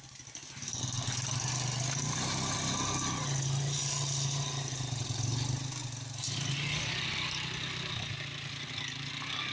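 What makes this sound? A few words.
motorcycle engine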